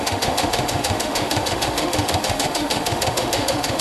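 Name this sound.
sewing machine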